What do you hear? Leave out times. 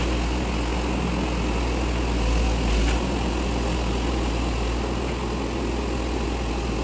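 Sumitomo SH100A2 excavator's diesel engine running steadily at close range as the machine works its arm.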